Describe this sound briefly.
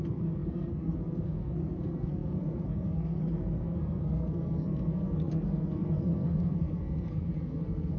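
Cabin noise of an easyJet Airbus A320-family airliner taxiing after landing: the engines at idle and the airframe rolling over the taxiway make a steady low rumble, heard from inside the cabin.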